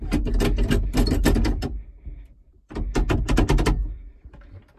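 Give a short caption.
Clicking and rattling in a tractor cab as the ignition and controls are worked on an engine that is not running.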